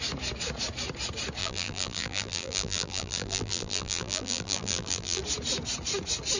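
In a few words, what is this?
balloon pump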